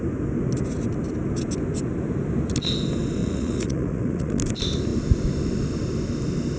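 Seagull Lighting Main St. ceiling fan with wood blades running steadily: an even, low whooshing hum of motor and moving air. There are a few faint light ticks in the middle and a single soft low bump about five seconds in.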